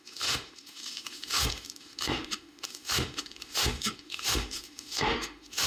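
Steel cleaver chopping green onions on a thick wooden slab board: nine separate chops, each a crisp crunch of the stalks ending in a knock on the wood, at an unhurried pace of about one every two-thirds of a second.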